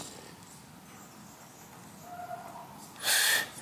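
A pet dog making agitated noises: a faint short whine about two seconds in, then one short, loud bark about three seconds in.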